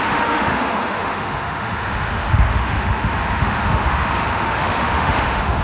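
Wind buffeting the microphone in uneven gusts, the strongest about two and a half seconds in, over a steady outdoor background hiss.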